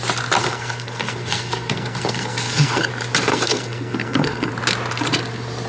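Scattered light clicks, taps and rubbing from a hand working the rubber bulb cover and wiring behind a headlight housing, pressing the cover to seal it around the bulb socket. A steady low hum runs underneath.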